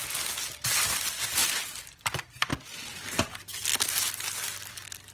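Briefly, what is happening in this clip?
Clear plastic wrapping bag crinkling and rustling as it is ripped open and pulled off a new Instant Pot.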